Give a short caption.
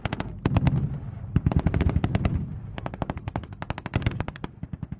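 Machine guns firing blanks in repeated rapid bursts, over a steady low rumble of tank engines.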